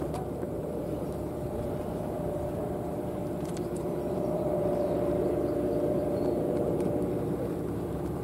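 A steady engine drone with a few held pitches, swelling slightly midway, with a few faint clicks.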